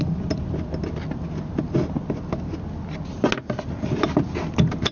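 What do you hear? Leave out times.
Small metallic clicks and scrapes as a sliding cam-lobe piece on an Audi 2.0 TFSI camshaft is pushed along the shaft over its spring-loaded detent ball.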